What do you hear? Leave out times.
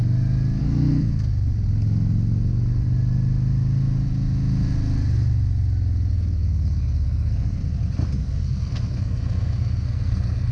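Harley-Davidson CVO motorcycle's V-twin engine under way, pulling up in pitch and dropping sharply at each upshift several times, with wind rush over the microphone.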